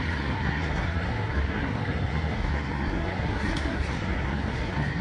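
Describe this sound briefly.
Steady low rumble of idling semi-truck engines with traffic noise.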